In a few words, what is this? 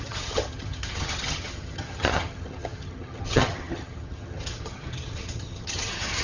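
foil wrapper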